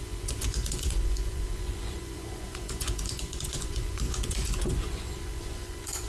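Typing on a computer keyboard: a short run of keystrokes about half a second in, then a longer run from about three seconds in.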